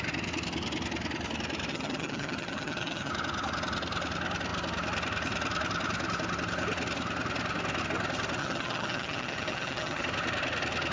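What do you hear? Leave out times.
Diesel locomotive's engine running as it pulls a train out of the station and passes underneath, a loud steady low drone.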